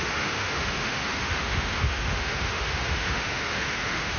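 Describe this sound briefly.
Steady heavy rain falling on a corrugated roof and the ground around it, with drops running off the roof edge.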